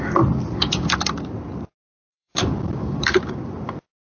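Typing on a computer keyboard: a quick run of keystrokes about a second in, then a couple more near the end.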